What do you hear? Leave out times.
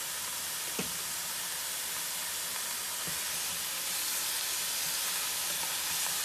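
Beef ribs sizzling in a little oil in a stainless-steel stockpot, a steady hiss, as a wooden spatula stirs them.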